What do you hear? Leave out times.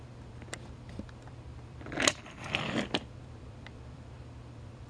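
Irregular handling noises from a toy train set: short rustles and clicks as the toy engine and plastic pieces are moved by hand, over a steady low hum.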